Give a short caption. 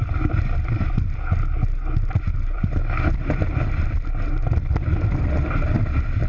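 Snowboard sliding and carving over packed, chopped-up snow, picked up by a camera mounted on the board: a steady low rumble of the base and edges scraping and chattering on the snow, with many small knocks over the bumps and some wind on the microphone.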